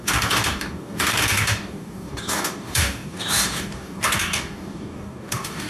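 Sheet of paper being fed into a 1900 Densmore No. 4 typewriter and wound around the platen: several short rustling, sliding sounds, with a sharp click about three seconds in and another near the end.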